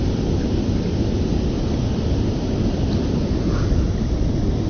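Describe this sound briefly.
Steady rushing roar of water pouring over the dam spillway, mixed with wind on the microphone.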